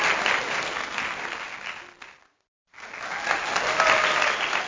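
Applause: many hands clapping. It fades out about two seconds in and, after a short silence, starts again.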